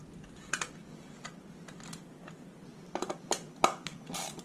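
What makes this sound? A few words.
spanner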